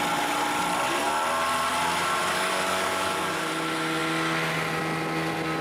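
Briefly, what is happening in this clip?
1975 Evinrude 40 hp two-stroke outboard motor under way, its stripped spark plug thread freshly repaired.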